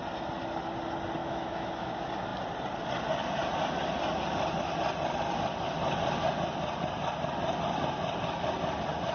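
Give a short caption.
WDM3D diesel locomotive (ALCO 251 V16 engine) running under power as it approaches at speed and passes close by.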